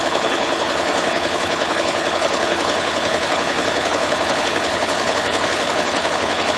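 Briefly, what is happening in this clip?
Singer electric sewing machine running steadily as it stitches a seam along a folded strip of fabric.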